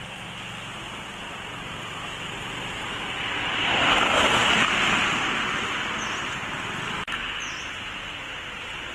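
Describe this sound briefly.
Street traffic noise with vehicles passing.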